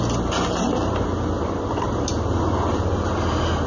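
Low steady hum with a few faint small clicks, about half a second, one second and two seconds in.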